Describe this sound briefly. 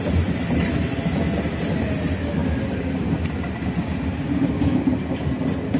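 Diesel locomotive running steadily as it hauls passenger coaches slowly out of a siding.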